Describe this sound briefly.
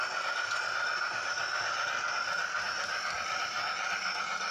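Steam-locomotive sound from a Soundtraxx Tsunami sound decoder in an HO-scale brass Norfolk and Western 4-8-2 model, played through its small speaker: a steady hiss with a held tone in it, with no clear chuffing beat.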